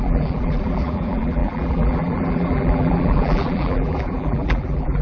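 Steady low rumble of a vehicle moving along a road in traffic, heard from an onboard dash camera, with a faint steady hum that fades out about three seconds in and a couple of faint clicks near the end.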